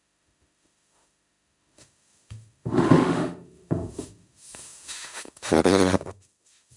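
A heavy stone being turned over and shifted on a wooden tabletop: four loud bursts of scraping and thumping, starting about two and a half seconds in.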